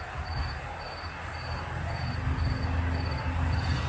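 Cricket chirping at a steady rate of about two short high chirps a second, with a low hum underneath.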